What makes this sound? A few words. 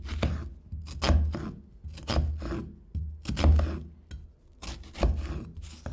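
knife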